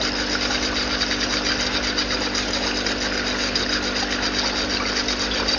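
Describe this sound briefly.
Aquarium filtration running: steady moving water over a constant motor hum.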